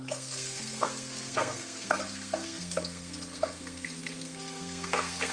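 Sliced onions hitting hot oil in a wok and sizzling steadily, with a wooden spoon knocking and scraping about twice a second as it pushes the onions in and stirs them.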